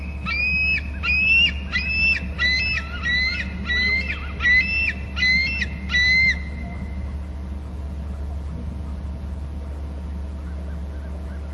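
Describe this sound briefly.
Bald eagle calling.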